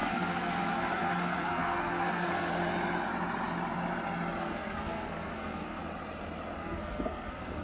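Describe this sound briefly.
Diesel tractor engine working steadily under load as it drags a karaha, a rear-mounted soil scraper, through wet earth.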